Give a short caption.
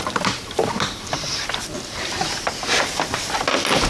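Irregular clicks and knocks of a car's windshield wiper arm and plastic cowl trim being handled and set in place by hand.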